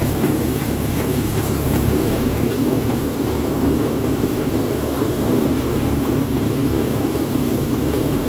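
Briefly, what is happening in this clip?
Tractor-driven Star 'Tokri Model' deluxe wheat thresher running steadily under load while threshing: the tractor's diesel engine and the thresher's drum, belt pulley and fan make a continuous, even mechanical din.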